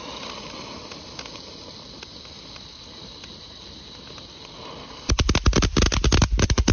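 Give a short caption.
Xplode Stromboli cone fountain spraying sparks with a steady hiss.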